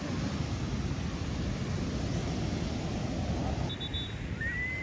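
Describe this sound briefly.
Ocean surf breaking on the beach, with wind buffeting the microphone. Later on, two short high calls that rise and fall.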